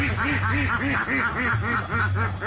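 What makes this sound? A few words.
duck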